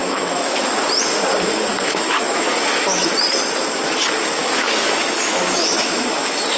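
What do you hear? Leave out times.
Outdoor forest ambience: a steady high-pitched insect drone.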